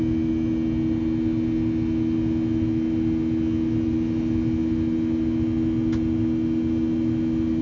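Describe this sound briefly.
Cabin noise of a Boeing 737-800 in flight: the steady drone of its CFM56-7B turbofan engines, two strong low hums over an even rush of air.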